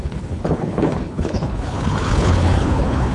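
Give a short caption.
Bicycle wheels rolling over the boards of a wooden plank bridge, giving a dense, irregular clatter of knocks and rattles.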